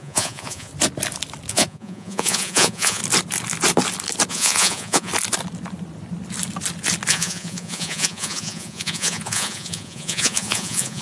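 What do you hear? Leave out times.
Foam-bead slime being worked by hand.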